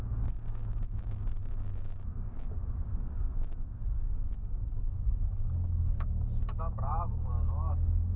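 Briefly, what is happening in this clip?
Cabin sound of a 2008 Volkswagen Polo sedan being driven: a steady low engine hum and road noise. The engine note changes pitch a few times as the car changes speed.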